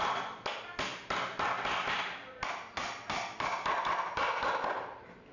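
Claw hammer driving nails into the corner joint of a wooden door jamb frame: quick, sharp strikes about three a second that stop about five seconds in. A light clink follows near the end.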